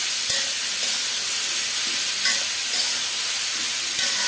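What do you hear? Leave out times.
Chopped ash gourd sizzling in hot mustard oil in a pan, with a spatula scraping and knocking against the pan as it is stirred.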